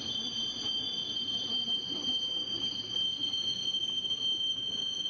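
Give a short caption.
Steel wheels of a Rhaetian Railway train squealing on a tight curve of the Bernina line: several high, steady squeal tones that shift in pitch now and then, over the rumble of the running gear.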